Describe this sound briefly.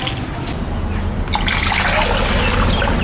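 Water poured from a plastic jug trickling and splashing into a tray of pebbles.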